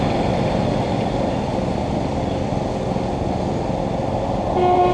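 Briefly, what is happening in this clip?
Ride-on miniature train rolling past on its track.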